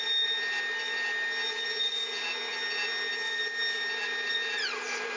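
Masterwood CNC router's spindle whining at a steady high pitch over a lower machine hum; about four and a half seconds in, the whine glides down in pitch.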